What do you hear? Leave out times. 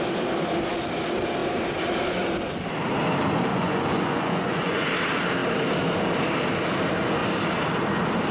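Jet airliner engines heard in three cut-together clips. First a Boeing 737-800's CFM56 turbofans taxiing with a steady whine.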